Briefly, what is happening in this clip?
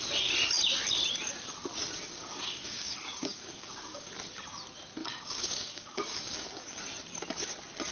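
Wooden spatula stirring and scraping a simmering curry in a large aluminium pot, with scattered knocks against the metal.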